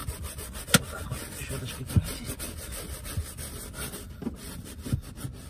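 A soft-bristled wooden shoe brush scrubbing car floor carpet in quick repeated strokes, working sprayed-on cleaning solution into the pile. A few sharp knocks cut through, the loudest about half a second in and another about two seconds in.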